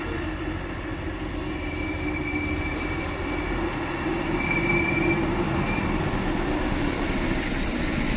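Diesel engines of a heavily loaded truck labouring slowly uphill and a wheel loader working, growing louder as the truck approaches. A thin steady whine runs through the middle, and a rushing hiss builds near the end.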